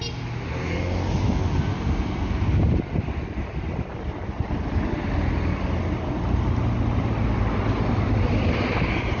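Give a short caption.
Road traffic going by: a steady low rumble of passing cars.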